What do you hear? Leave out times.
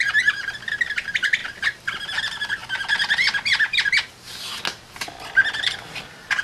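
Marker tip squeaking on glossy cardstock as it is worked in quick short colouring strokes, coming in runs of rapid squeaks with brief pauses between them.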